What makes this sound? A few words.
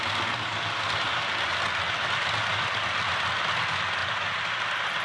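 train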